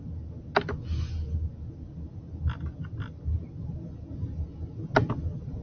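A few faint, sharp clicks of a computer mouse, the clearest about a second in and another near the end, over a low steady hum.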